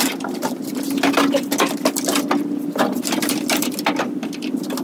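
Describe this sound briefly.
Irregular knocks, taps and clatter of large model-airplane parts being handled, with wing panels and a fuselage lifted, shifted and set down on a workbench. A low steady hum runs underneath.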